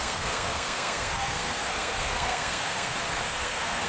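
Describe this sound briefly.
Waterfall pouring down rock slabs into a pool: a steady, loud rush of falling water that does not let up.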